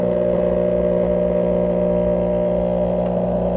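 Krups Falcon superautomatic espresso machine brewing a shot, its pump running with a steady hum that sets in a moment after a higher-pitched machine tone and stops abruptly at the end.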